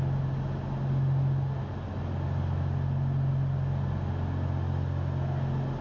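Commuter train standing at the platform, its engine and under-floor machinery running with a steady low hum, dipping briefly about one and a half seconds in and again near the end.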